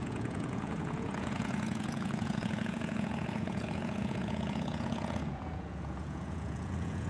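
Motorcycle engines running as bikes ride past one after another, louder from about a second in and dropping off suddenly about five seconds in.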